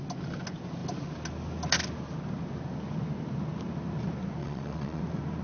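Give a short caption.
Steady road and engine rumble heard from inside a moving car's cabin.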